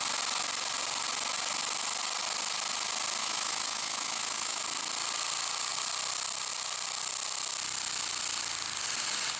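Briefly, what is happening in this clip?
Lego vacuum engine running on a vacuum cleaner's suction, its plastic parts clattering rapidly over the steady rush of air through the hose.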